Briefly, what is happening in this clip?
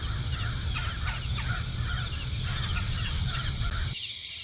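Outdoor wildlife ambience.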